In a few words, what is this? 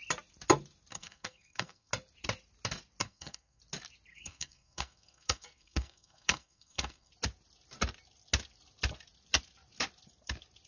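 hand tool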